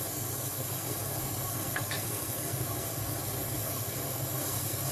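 Dried shrimp, garlic and onion sizzling in oil in a frying pan, over a steady low hum from a kitchen exhaust fan; a single short click about two seconds in.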